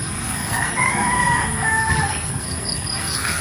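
A rooster crowing: one long call starting about a second in and lasting about a second and a half, followed by a shorter rising call near the end.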